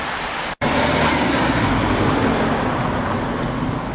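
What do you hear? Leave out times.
Steady rushing road and wind noise as a bunch of racing cyclists rides past.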